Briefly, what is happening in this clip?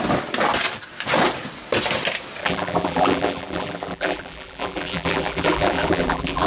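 Irregular footsteps, knocks and handling noises of someone moving through a house.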